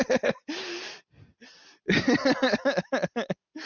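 A man laughing in two bouts of short, breathy pulses, with a gasping in-breath between them about a second in.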